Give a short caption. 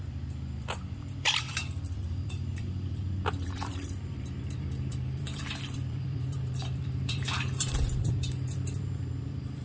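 Quaker parrots bathing in a steel bowl of water, with brief splashes and wing flutters now and then.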